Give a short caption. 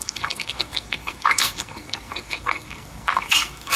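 A person slurping up thick, sauced potato-starch noodles and chewing them wetly.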